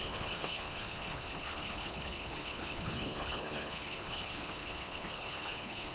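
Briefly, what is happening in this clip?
A steady, high-pitched chorus of rainforest insects, an unbroken shrill drone.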